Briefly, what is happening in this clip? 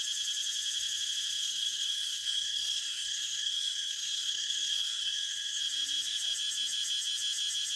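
A cicada singing: one continuous, steady, high-pitched buzz that never breaks.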